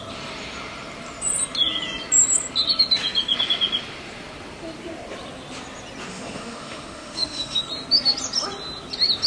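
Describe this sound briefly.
Small birds chirping and twittering in quick high chirps and short trills, in two bouts.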